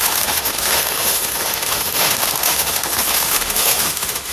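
Flower wrapping paper crinkling and rustling in a continuous dense crackle as a bouquet is wrapped by hand.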